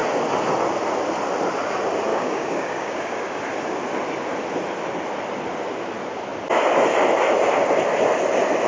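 Steady rushing of a small mountain stream, which jumps abruptly louder about six and a half seconds in.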